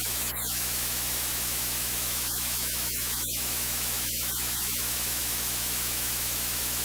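Steady hiss over a low, constant hum, with no other sound standing out: electrical noise in the recording.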